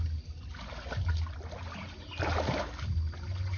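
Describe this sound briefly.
Shallow swamp water trickling and splashing now and then as someone works in it, over a steady low rumble.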